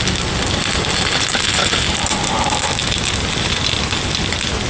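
Shrimp shumai frying on an electric hot plate: a faint, even sizzle with scattered small crackles as their bottoms fry crisp.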